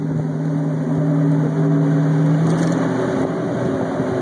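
A boat's engine running steadily over rushing water, its hum shifting in pitch about three seconds in.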